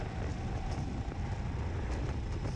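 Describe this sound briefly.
Go-kart engine heard onboard during a race, its revs rising and falling through the corners over a loud, steady rumble. There are a few sharp clicks along the way.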